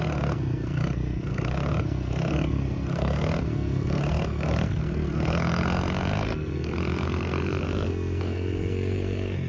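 Honda XR100 dirt bike's small single-cylinder four-stroke engine revving in quick repeated blips, then held at a steady, slowly climbing pitch, dropping back just before the end.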